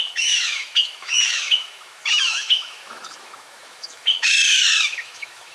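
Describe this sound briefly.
Saffron toucanet calling.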